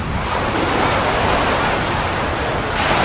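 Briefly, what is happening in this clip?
Small waves breaking on a sandy shore.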